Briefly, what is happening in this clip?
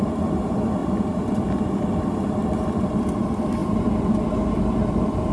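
Boeing 737 jet engines heard from inside the passenger cabin while taxiing: a steady hum and rumble at taxi power.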